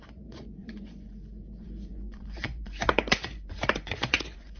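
A tarot card deck being shuffled by hand: scattered crisp clicks of cards, then a quick flurry of snapping and rubbing from about two and a half to four seconds in.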